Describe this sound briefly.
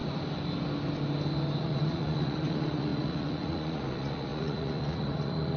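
HDPE pipe extrusion line running: a steady machine hum with several held tones, one of them wavering slightly in pitch, over a faint high whine.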